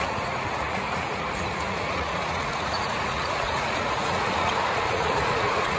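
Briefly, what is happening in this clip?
Model train running on its track: a steady rolling rumble from the wheels and locomotive motor, rising a little as the cars pass close by.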